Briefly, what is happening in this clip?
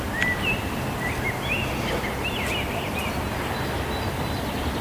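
Outdoor ambience: a steady low rumble.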